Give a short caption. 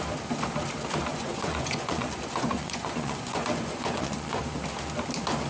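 A 2023 Marucci CATX Composite USSSA bat turning between the rollers of a hand-operated bat-rolling machine: a steady low hum under many small clicks and creaks.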